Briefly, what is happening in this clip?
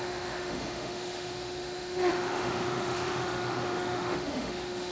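Cincinnati 230-ton CNC hydraulic press brake running, with a steady hydraulic hum. Several times it gets louder with a stretch of hissing and a higher whine as the ram cycles.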